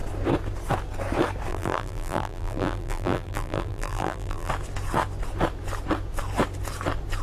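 Shaved ice crunching as it is chewed close to the microphone, in a steady run of crisp crunches about two a second.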